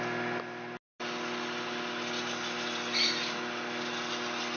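Microwave oven running on high: a steady electrical hum, broken by a brief dropout about a second in, with a short hiss about three seconds in as moisture escapes through holes pierced in the cooking spaghetti squash.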